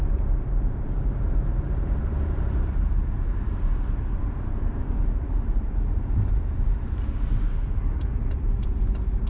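Car being driven, with a steady low rumble of engine and tyres on the road. In the second half come a scatter of faint clicks and two brief hisses.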